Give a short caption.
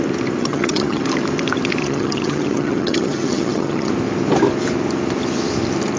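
Small boat's motor running steadily, heard from aboard, with scattered light knocks and clicks.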